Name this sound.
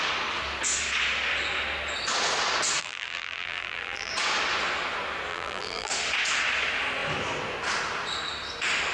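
pelota ball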